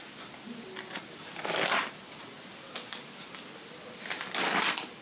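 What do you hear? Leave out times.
Plastic sheet-protector pages in a ring binder being turned by hand, three brief crinkling swishes, the last one the loudest.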